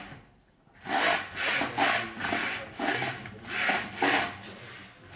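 Sliding bar of a pleated mosquito net screen pushed back and forth along its frame track, making a quick run of rubbing, scraping strokes as the folded mesh opens and closes.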